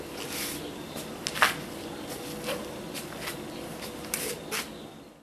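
Scattered soft scuffs and crunches, typical of footsteps on gravel and concrete, over a quiet outdoor background with a faint steady hum. The sound cuts off abruptly near the end.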